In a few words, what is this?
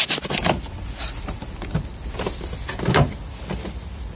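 ratchet wrench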